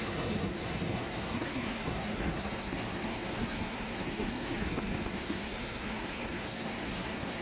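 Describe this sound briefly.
Heavy flow of water spilling over a dam weir and crashing down a rocky waterfall: a loud, steady rush of water.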